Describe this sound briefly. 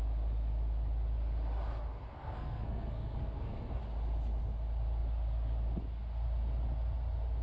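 MAN TGX 470 truck's six-cylinder diesel engine and road noise heard from inside the cab while driving: a steady low rumble that dips briefly a few times.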